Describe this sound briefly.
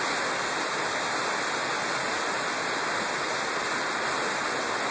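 Steady rushing wind noise on the microphone of a camera riding on a motorcycle at road speed, with no distinct engine note.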